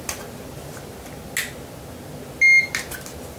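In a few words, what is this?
thermometer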